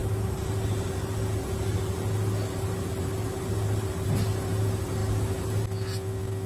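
Automated machining cell with its robot arm running, giving off a steady mechanical hum. It carries a constant tone and a low throb that pulses in and out at an even pace.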